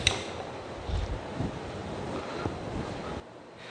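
Hand tools and small metal parts handled on a workbench. A sharp click comes just after the start, then a few faint knocks over a steady room hum, which drops off abruptly a little before the end.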